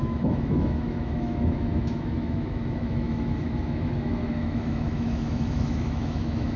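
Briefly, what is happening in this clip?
London Underground District line S7 Stock train running between stations, heard from inside the carriage.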